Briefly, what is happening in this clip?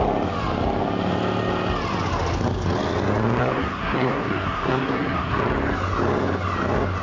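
Scania R500 truck's V8 diesel held at high revs through a burnout, loud, its pitch wavering up and down, with the rear tyres spinning and squealing.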